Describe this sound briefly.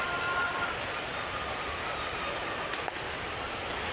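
Steady ballpark crowd murmur.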